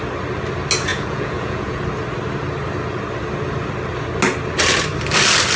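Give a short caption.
Metal ladle clinking against a cooking pot as noodles are stirred: a few separate clicks.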